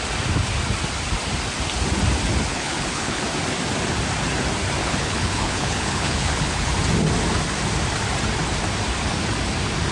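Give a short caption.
Heavy rain pouring steadily. A few brief low thumps stand out.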